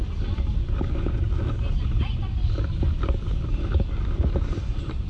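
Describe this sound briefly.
Walking ambience in a pedestrian walkway: a steady low rumble on the microphone, with scattered footsteps and indistinct voices of passers-by.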